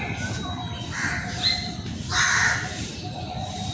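A crow cawing outdoors: two harsh calls, the louder one about two and a half seconds in, with fainter chirps from other birds around them.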